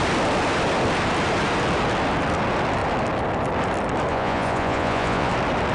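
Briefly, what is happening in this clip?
Loud, steady rush of airflow and engine noise from a small aircraft in flight, picked up by a camera mounted on the plane, with wind buffeting the microphone.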